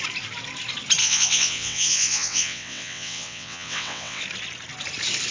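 Budgerigars chirping in rapid, high-pitched chatter, in two spells: at the start and again from about one to two and a half seconds in.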